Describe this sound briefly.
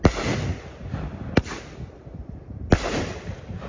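A 54-shot, 500g Happy Family 'Uncle Sam' consumer firework cake firing shot after shot.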